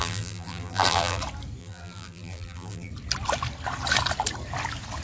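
Splashing and sloshing in shallow muddy water as bare hands grab at a fish, in irregular bursts: the loudest right at the start, another about half a second in, then a run of splashes near the end.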